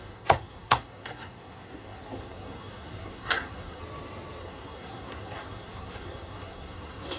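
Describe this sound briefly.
Chinese cleaver chopping a cooked chicken on a round wooden chopping block.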